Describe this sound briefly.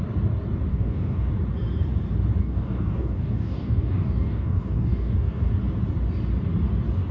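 Steady low background rumble.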